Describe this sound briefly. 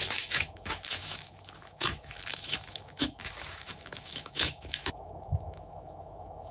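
Hands stretching, squeezing and poking glossy slime, making sticky crackling pops and squelches in quick clusters.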